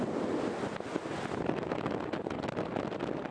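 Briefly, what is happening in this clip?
Wind rushing over and buffeting the microphone of a camera in flight.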